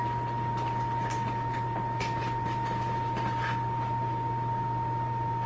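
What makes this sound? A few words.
computer mouse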